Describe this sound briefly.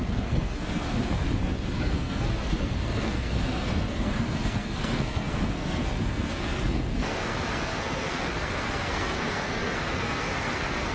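Wind buffeting the microphone over a low rumble, gusting unevenly.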